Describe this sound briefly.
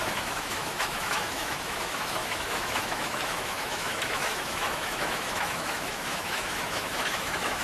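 Steady heavy rain falling and splashing on a hard surface: an even hiss with scattered louder drop hits.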